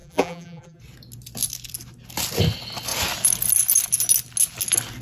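Silver coins clinking together as they are shuffled in the hands: a single click early, then from about two and a half seconds in a busy scatter of sharp metallic clinks and jingles with handling noise. The coins are pre-1965 US 'constitutional' silver quarters.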